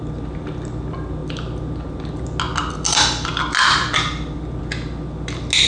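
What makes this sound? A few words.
crab shell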